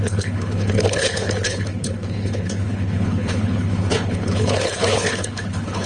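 Domestic sewing machine stitching cloth: a steady motor-like hum with a rapid light clatter of the needle and feed.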